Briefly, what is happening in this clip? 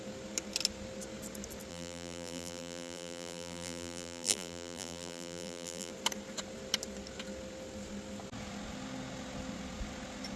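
Ratchet wrench clicking rapidly as outboard powerhead mounting bolts and nuts are run down.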